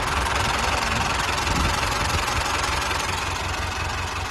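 Ford 5000 tractor engine running steadily at idle, started without a battery.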